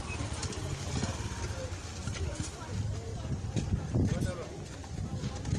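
Street ambience: people talking in the background over a steady low rumble, with scattered knocks and a louder stretch of voices about three and a half seconds in.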